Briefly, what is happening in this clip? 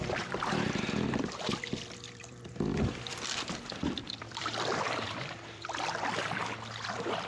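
Kayak paddle strokes: the blade dipping and splashing in calm water at an uneven pace, with a few sharp knocks. A steady low hum runs underneath.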